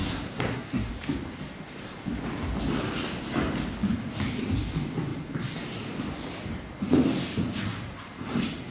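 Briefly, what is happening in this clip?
Bare feet shuffling and stepping on tatami mats, with uniforms rustling and irregular thuds of bodies landing and rolling on the mats.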